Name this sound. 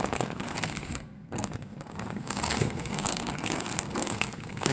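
plastic bag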